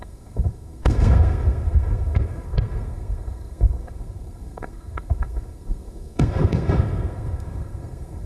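Aerial firework shells bursting: a heavy boom about a second in, two sharper reports a moment later, and a quick double boom about two-thirds of the way through, each trailing off in a low rolling echo, with scattered small pops and crackles between.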